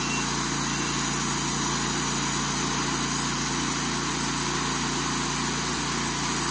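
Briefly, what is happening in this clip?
Portable band sawmill's air-cooled engine running steadily.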